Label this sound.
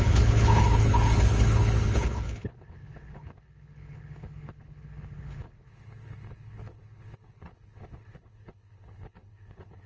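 diesel locomotive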